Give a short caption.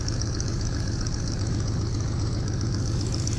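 Boeing Stearman biplane's radial engine running steadily at low power, a constant deep drone close to the microphone.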